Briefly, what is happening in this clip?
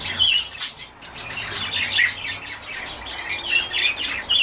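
Caged songbirds chirping and calling over and over, with short, quick notes and trills from several birds at once.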